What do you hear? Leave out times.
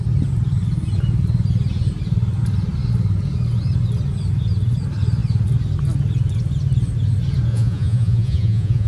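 Birds chirping faintly over a steady low rumble of outdoor background noise.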